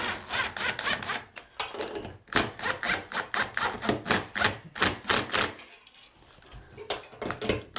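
Cordless drill-driver running in three bursts with a rapid clicking rattle, tightening the nuts that bolt the metal electrical box onto the ceiling-fan brace.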